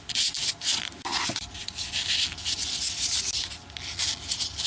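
Folded paper 3D origami units rustling and rubbing against each other and the fingers as they are slotted together, a string of short, irregular, crisp scratchy rustles.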